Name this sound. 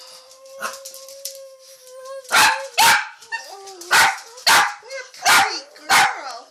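dog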